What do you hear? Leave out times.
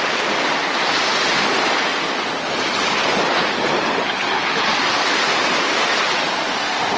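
Baltic Sea waves breaking and washing in on the shore.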